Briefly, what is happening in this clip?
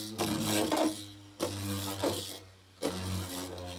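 Beyblade Burst top launched into a clear plastic stadium.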